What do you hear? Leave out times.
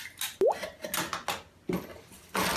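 Aluminium antenna parts and bagged metal hardware being handled and set down on a tabletop, giving light metallic clinks and rattles, with plastic bags and the cardboard box rustling, in irregular bursts separated by short pauses.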